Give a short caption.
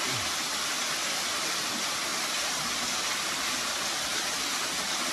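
Small waterfall splashing into a shallow rock pool.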